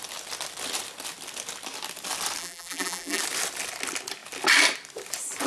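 Plastic bag crinkling and rustling as it is handled, then two loud sharp knocks near the end, a second apart.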